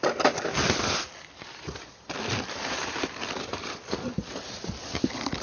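Bubble wrap and plastic packing crinkling and rustling as it is handled, with a louder burst about a second in, then continuous crackling and small clicks as hands rummage in a cardboard box of packing.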